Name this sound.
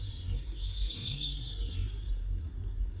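bird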